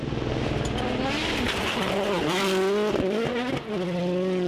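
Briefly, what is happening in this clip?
Flat-out World Rally Cars (a Toyota Yaris WRC and a Hyundai i20 Coupe WRC) passing one after another on a gravel stage. Their turbocharged engines rev hard, rising and falling over and over with gear changes and lifts, while gravel sprays from the tyres.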